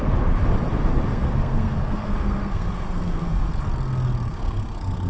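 Wind rumble and road noise on an Insta360 X4 camera's built-in microphone, fitted with wind muffs, while riding an e-bike. The rumble eases gradually, and a faint whine falls in pitch partway through.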